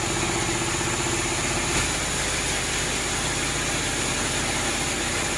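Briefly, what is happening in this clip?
Band sawmill cutting through a large mahogany log on its carriage: a loud, steady machine noise with a constant high whine.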